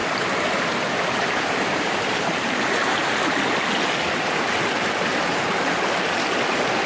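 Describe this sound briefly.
Shallow, fast river flowing over rocks.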